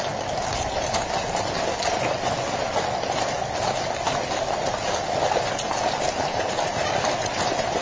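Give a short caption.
Hooves of a team of carriage horses clip-clopping steadily on the road as they pull a horse-drawn state coach, over the continuous rumble of the coach's wheels.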